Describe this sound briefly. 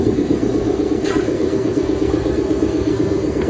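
Steady, fast-pulsing mechanical hum from a red Meitetsu electric train, consistent with the train standing at the platform with its equipment running.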